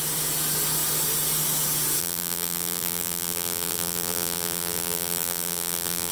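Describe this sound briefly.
Wood-Mizer LT15 portable band sawmill running, its band blade cutting through an olive log: a steady hum under a hiss.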